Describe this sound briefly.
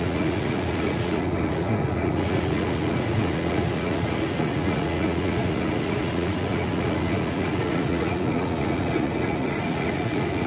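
Large engine lathe running steadily while a carbide-insert boring bar cuts the inside of a big spinning steel ring: a continuous drone from the motor and gearing mixed with the hiss of the cut.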